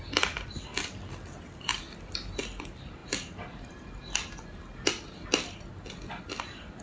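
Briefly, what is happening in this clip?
Close-up crunching of frozen passion fruit ice being bitten and chewed.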